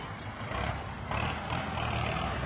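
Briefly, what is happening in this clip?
Ford 6600 tractor's three-cylinder diesel engine running under load as the tractor pushes soil with a front dozer blade, with scraping and clatter from the blade.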